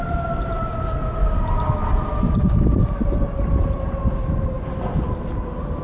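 Siren in a slow wail, one tone with a higher overtone falling gradually in pitch over several seconds, over a low rumble that swells briefly about halfway through.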